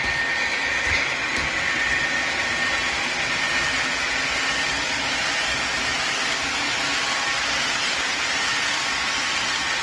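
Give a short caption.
HO-scale model freight train running past.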